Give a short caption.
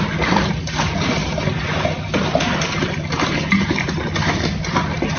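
Evapo-Rust liquid pouring from a plastic jug into a plastic pail, an uneven run of glugs and splashes, over a steady low hum.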